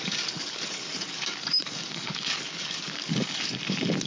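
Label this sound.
engine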